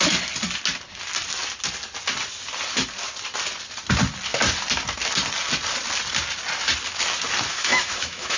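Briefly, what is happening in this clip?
Crinkling and rustling with irregular knocks and thumps.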